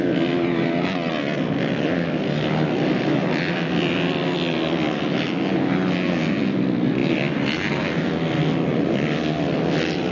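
Several trail bike engines racing, buzzing with pitch rising and falling as the riders work the throttles through the dirt track.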